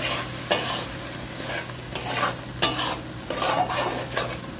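Metal spatula scraping and stirring thick masala paste with tomatoes frying in oil in a metal kadhai: the bhuno stage of the curry base. Irregular scraping strokes come about once a second over a low sizzle, with one sharper clack of spatula on pan about halfway through.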